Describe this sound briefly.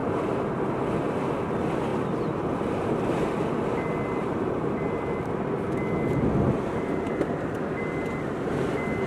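Car driving at road speed, heard from inside the cabin: a steady rush of tyre and wind noise.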